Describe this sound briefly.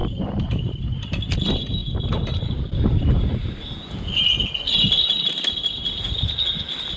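Wind buffeting the microphone while walking along a woodland path, with scattered footstep crunches.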